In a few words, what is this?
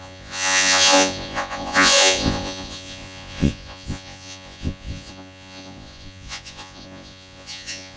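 cordless drill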